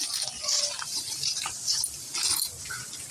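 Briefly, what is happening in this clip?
Dry leaves crackling and a leafy elephant-apple branch rustling as it is handled and set down on leaf litter, in irregular bursts of small crackles.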